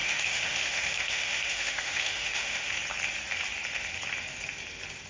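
Audience applauding, a dense patter of clapping that slowly fades away toward the end.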